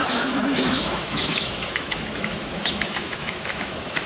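Birds chirping: a string of short, high calls repeated roughly twice a second.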